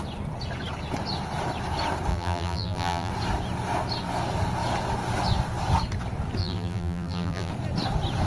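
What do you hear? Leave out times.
Wet plaster being spread and smoothed on a wall with a hand float: repeated short scraping strokes.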